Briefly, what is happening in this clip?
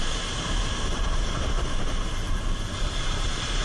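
Rough surf breaking on the beach at close range: a steady wash of water noise with a heavy low rumble of wind on the microphone.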